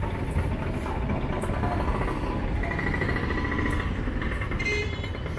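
Auto-rickshaw engines running close by with a rapid chugging clatter over a steady traffic rumble. A steady high tone sounds for about a second around two and a half seconds in.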